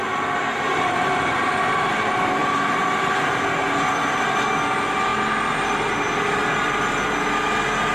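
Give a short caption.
Steady running noise of a moving vehicle crossing a bridge: a continuous rumble with several long tones that drift slowly in pitch.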